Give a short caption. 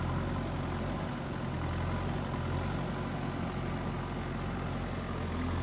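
JCB 3DX backhoe loader's diesel engine running steadily as the machine works.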